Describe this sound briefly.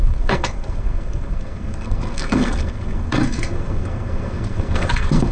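Several sharp clanks and clinks as a fluke-style metal boat anchor is handled and set down into a plastic bucket, over a steady low rumble.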